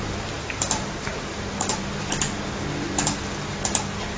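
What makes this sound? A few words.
computer keyboard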